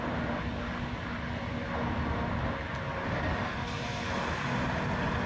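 Diesel engine and hydraulics of a Tigercat 250C knuckleboom log loader running steadily while it works its boom, heard at a distance as a low drone with a few steady tones.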